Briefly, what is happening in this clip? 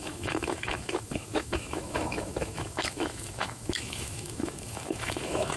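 Close-miked biting and chewing of a bagel sandwich.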